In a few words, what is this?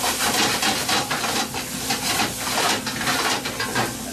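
frying rice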